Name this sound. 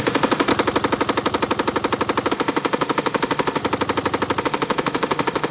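machine gun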